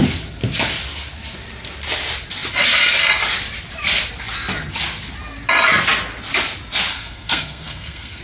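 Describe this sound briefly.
Rubber mallet tapping vitrified ceramic floor tiles down into a wet mortar bed.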